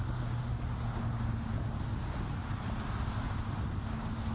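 A steady low engine drone under wind rushing across the microphone.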